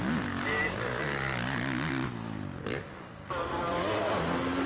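Beta 450 motocross bike's four-stroke single-cylinder engine revving up and down hard as the throttle is worked. The engine note falls away for about a second midway, then picks up again.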